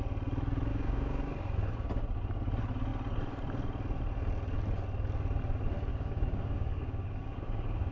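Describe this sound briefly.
Royal Enfield Himalayan's single-cylinder engine running steadily as the motorcycle is ridden, a fast low thudding beat.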